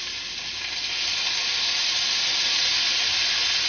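Sausages, onions and mushrooms sizzling in a frying pan: a steady frying hiss that grows louder about a second in and then holds.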